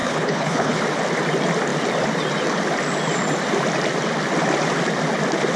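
Steady rush of a small river's flowing water.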